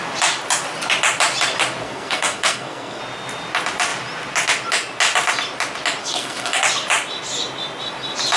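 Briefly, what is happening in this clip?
House sparrows pecking and fluttering at their own reflection in a mirror: irregular clusters of sharp taps of beaks on the glass.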